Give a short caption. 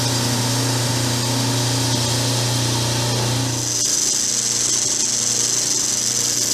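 Homemade 1x42 belt and disc sander switched on for the first time.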